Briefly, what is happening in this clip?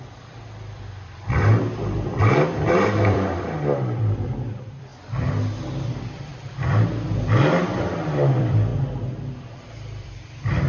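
2004 Nissan Xterra on a freshly fitted straight-pipe exhaust, the factory muffler removed and a Y-pipe feeding dual pipes into quad tips.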